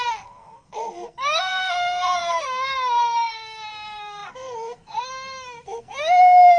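A series of long wailing cries, about four in all, each one sliding down in pitch at its end, with short catches between them. The loudest cry comes near the end.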